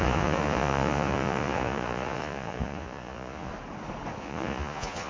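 Ocean surf ambience, a steady wash of noise that gradually fades out.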